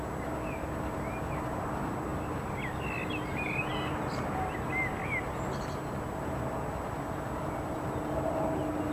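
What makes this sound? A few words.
railway station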